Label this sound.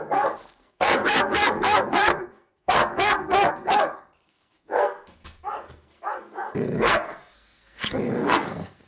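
dog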